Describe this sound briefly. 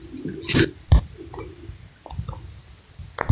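Several faint, sharp clicks as a finger taps and scrolls through an Alcatel S'Pop touchscreen phone's alarm menus, with a few soft breathy sounds like whispering between them.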